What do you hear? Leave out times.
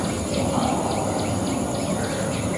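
Outdoor ambience of insects and birds.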